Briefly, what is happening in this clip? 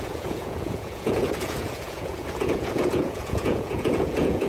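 Car running slowly over a rutted dirt track, heard from inside the car, with uneven bumps and knocks.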